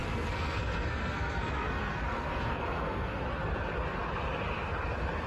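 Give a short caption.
A vehicle passing.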